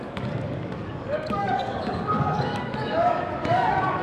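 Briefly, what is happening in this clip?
Game sound of a basketball bouncing on a hardwood gym floor, with voices echoing around the hall.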